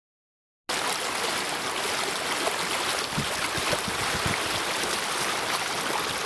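Churning floodwater rushing and surging along a concrete bulkhead, starting abruptly about half a second in, with a few dull low thumps in the middle.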